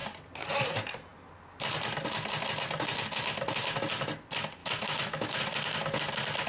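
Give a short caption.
Everest K2 manual portable typewriter (Jolson-branded) being typed on fast: a rapid, continuous stream of key and typebar clacks, broken by a few short pauses.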